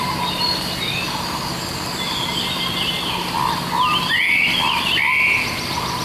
Morning in the mountains, Bird sounds, Traffic Sound
Zoom H2n MS+XY
Puli Township, 水上巷, 19 April 2016